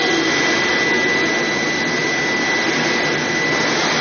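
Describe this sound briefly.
Oil drill pipe induction heat treatment line running: a steady high-pitched whine over a constant, even machinery noise.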